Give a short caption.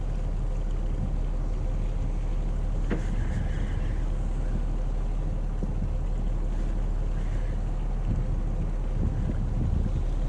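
Wind rumbling on the microphone over a steady low hum from the fishing boat.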